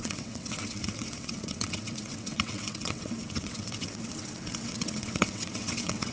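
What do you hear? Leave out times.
Steak sizzling and spitting fat under the high-heat gas burner of a Bighorn infrared grill, a steady hiss with many small crackles.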